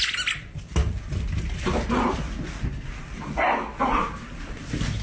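A small dog, most likely the dachshund puppy seen in the clip, barks and yips several times in short calls. There is a brief sharp high-pitched noise just after the start.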